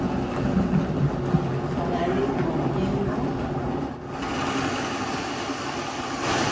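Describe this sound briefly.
Countertop blender motor running loud and steady, grinding soaked stale corn tortillas into a coarse meal while the tamper pushes them down onto the blades.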